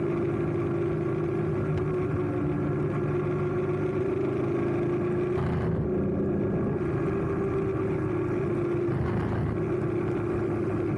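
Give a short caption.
BMW F850GS parallel-twin engine running while the motorcycle cruises along a road.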